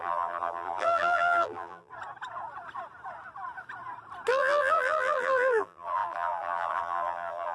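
A large flock of white domestic turkeys calling continuously, with the toms gobbling in loud group bursts twice, about half a second in and again about four and a half seconds in.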